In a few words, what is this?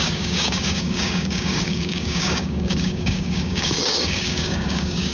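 paper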